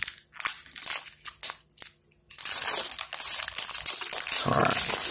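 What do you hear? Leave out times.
Foil wrapper of a Pokémon Sword & Shield booster pack crinkling and crackling as hands work it open and pull the cards out.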